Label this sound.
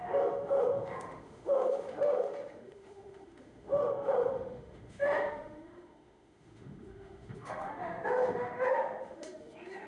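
dog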